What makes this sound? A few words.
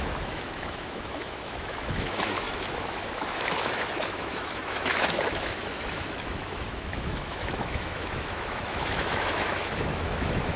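ocean waves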